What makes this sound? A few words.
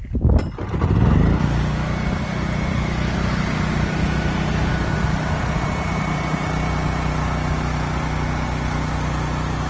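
generator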